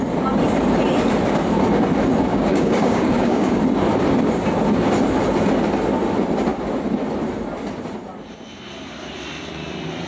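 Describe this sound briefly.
Island Line Class 483 electric trains (ex-London Underground 1938 stock) running past, their wheels clicking over rail joints.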